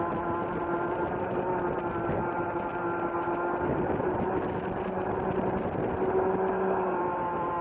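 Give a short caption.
Rotax Junior Max 125cc single-cylinder two-stroke kart engine running at high revs, heard from the driver's seat.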